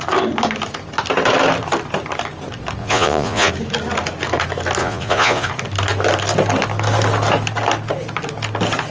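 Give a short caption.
Clear plastic bags and cardboard booster boxes of prepainted plastic miniatures being handled and opened: irregular small clicks, crinkles and rattles.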